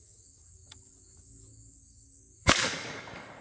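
A single .17 HMR rifle shot about two and a half seconds in, its report fading away over about a second, over a steady high buzz of insects.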